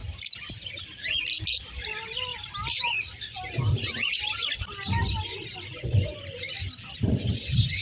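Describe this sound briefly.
Caged Fischer's lovebirds chirping, many quick high calls overlapping in a constant chatter.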